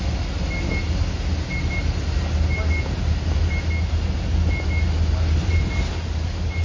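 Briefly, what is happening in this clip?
Iveco diesel engine and drivetrain cruising in eighth gear of its 8-speed manual gearbox, heard from inside the cab as a steady low rumble with road noise.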